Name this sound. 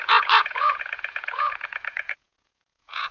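crane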